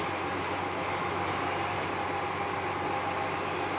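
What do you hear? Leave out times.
Inside a moving school bus: steady engine and road noise with a low hum as the bus drives along.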